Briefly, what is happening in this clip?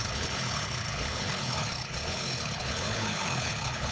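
TVS Apache RTR 160 4V's single-cylinder engine running steadily, with the unwanted noise from its exhaust silencer still there. The owner puts the noise down to a faulty silencer that needs replacing under warranty.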